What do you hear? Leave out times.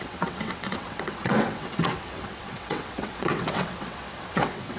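Light, irregular clicks and taps as the rear panel of a MOTU UltraLite audio interface is worked over the jacks and connectors of its circuit board.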